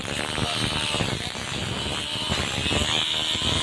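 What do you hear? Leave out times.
Angle grinder converted into a wheeled grass cutter, running with welded iron blades and cutting through grass: a high motor whine whose pitch wavers up and down several times.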